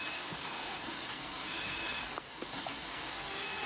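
Steady hiss of escaping steam from a miniature live-steam locomotive.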